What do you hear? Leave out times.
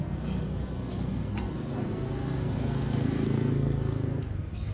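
Street traffic.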